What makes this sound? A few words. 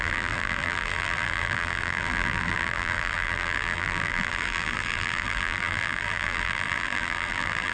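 wind noise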